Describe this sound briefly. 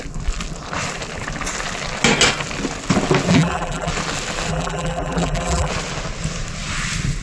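Food sizzling in a hot pan while a metal utensil stirs and knocks against it.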